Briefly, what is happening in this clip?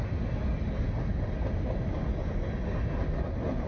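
Norfolk Southern freight train's covered hopper cars rolling past close by: a loud, steady rumble of steel wheels on the rails.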